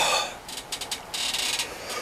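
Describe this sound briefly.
A man breathing hard and blowing air out through pursed lips after eating a hot chili pepper: four noisy breaths.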